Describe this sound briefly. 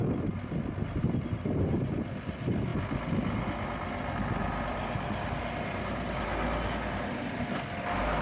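Heavy diesel truck engines working off-road: a Mercedes-Benz army truck's diesel runs loud and steady as it climbs.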